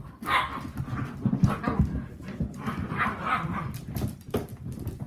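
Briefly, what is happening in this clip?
Whippet puppies play-fighting with an adult dog on a hard floor: scuffling.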